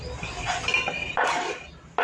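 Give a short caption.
Kitchen knife slicing shallots and chillies on a wooden cutting board.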